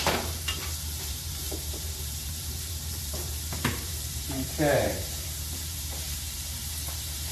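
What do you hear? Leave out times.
Chopped bacon frying in a little oil in a pot on a gas stove, stirred with a wooden spoon.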